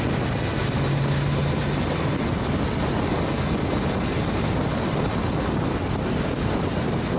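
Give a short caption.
Wind noise rushing over the camera on a Honda CTX700N motorcycle at highway speed, about 50 to 55 mph, with the low hum of its parallel-twin engine faintly underneath.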